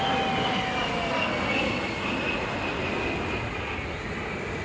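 A pair of A-10 Thunderbolt II (Warthog) jets flying past: a loud rumble from their twin TF34 turbofan engines with a high whine that drops in pitch about two seconds in as they pass, easing off a little toward the end.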